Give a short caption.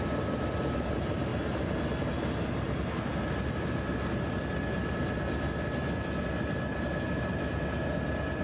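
Helicopter in flight heard from inside the cabin: a steady, loud drone of engine and rotor with a few steady whining tones above it.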